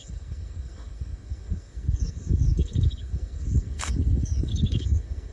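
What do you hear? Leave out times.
Birds calling in open grassland.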